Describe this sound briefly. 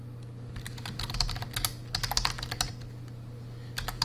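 Typing on a computer keyboard with low-profile keys.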